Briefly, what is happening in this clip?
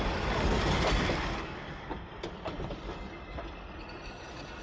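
Passenger train pulling out of the station, its carriages rumbling and clattering over the rail joints, with a few sharp metallic sounds over the noise.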